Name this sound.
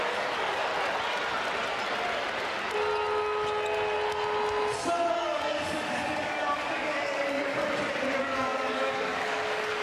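crowd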